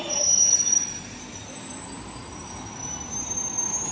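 London Underground 1996 stock train slowing into the platform: its motor whine falls in pitch and fades about a second in, leaving a steady rumble with high, thin squeals.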